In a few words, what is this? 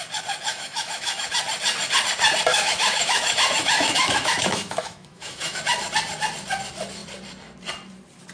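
hacksaw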